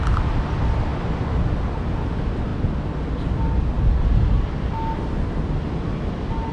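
City street traffic noise, a steady low rumble, with a few faint short beeps now and then.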